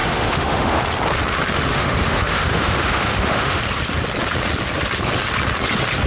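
Wind buffeting the microphone with a low rumble over small sea waves washing onto a sandy beach.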